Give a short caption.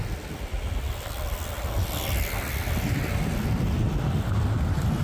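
Wind buffeting the microphone.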